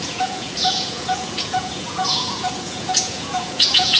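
A bird calling in the background, repeating a short low note about two or three times a second, with fainter high chirps now and then. A quick run of sharp clicks near the end is the loudest sound.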